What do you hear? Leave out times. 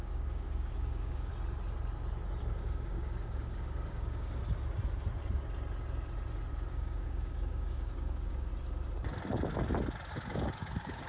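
Isuzu NLR200 light truck's diesel engine idling steadily, with gusts of wind buffeting the microphone; the sound changes abruptly a few times.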